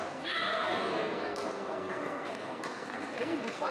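Sounds of a badminton doubles match in an echoing sports hall: a high, falling cry about half a second in, thuds and a sharp knock on the court, and players' voices.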